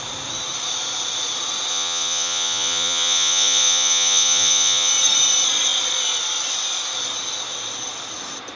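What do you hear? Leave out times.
T-Motor brushless outrunner motor driven by an ESC, running with a high-pitched whine of several steady tones.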